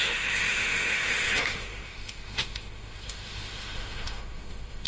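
A long drag on a dripper (RDA) vape: air drawn through the atomiser gives a steady airy hiss for about two seconds, then fades. Scattered small clicks and crackles follow, with a fainter breathy hiss as the vapour is blown out.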